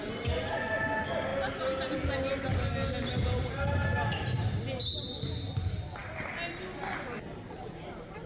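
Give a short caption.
A basketball bouncing on a hardwood gym floor during live play, with repeated sharp bounces, brief high sneaker squeaks and players' voices ringing in the gymnasium.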